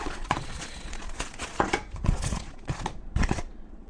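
Packaging handled while unboxing: a small cardboard box opened and plastic accessory bags crinkling, with a few sharp clicks and knocks as items are set down on the desk.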